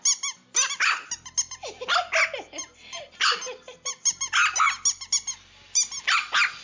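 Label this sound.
squeaky toy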